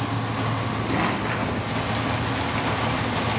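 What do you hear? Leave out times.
Twin-turbocharged, alcohol-injected Pro Mod V8 idling steadily during its warm-up.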